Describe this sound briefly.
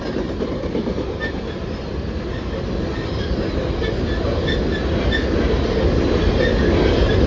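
Freight train of coal hopper cars rolling past on the rails.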